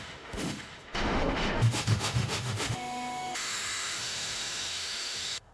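A cordless drill spins up with a short whine and then drills steadily into a wooden strip for about two seconds, stopping suddenly. Before it comes a louder stretch of mixed knocking and rustling noise.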